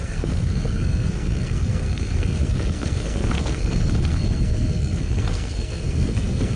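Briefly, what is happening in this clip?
Mountain bike riding downhill on a rough dirt trail: a low rumble of tyres on the ground that rises and falls, with scattered clicks and rattles from the bike over stones and roots.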